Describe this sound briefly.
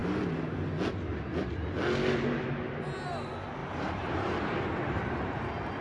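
Grave Digger monster truck's supercharged V8 running hard and revving, rising and falling in pitch as it attacks the ramps, with a few loud bangs and surges spread through.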